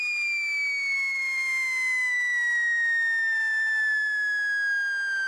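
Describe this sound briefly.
Scream 100 whistle-to-salute firecracker whistling.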